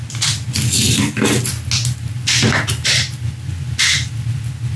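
Light, irregular clicks and scrapes of a small dash cam circuit board and its plastic parts being handled while the battery is worked loose, over a steady low hum.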